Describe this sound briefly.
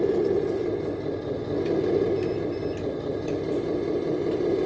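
1/14 scale RC Mercedes-Benz Arocs dump truck running: a steady engine drone that swells and eases as it drives back and forth, with light rattling and faint repeated beeping at times.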